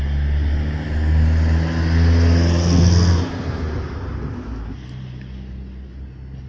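A motor vehicle driving past close by: engine hum and tyre hiss build to their loudest about three seconds in, then drop away suddenly and fade.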